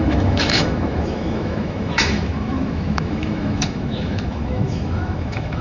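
Handling noise from a handheld camera being carried around: a few sharp clicks over a faint background, the loudest about two seconds in.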